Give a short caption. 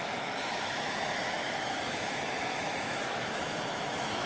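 Blow torch flame burning with a loud, steady hiss, briefly cutting out just after it starts.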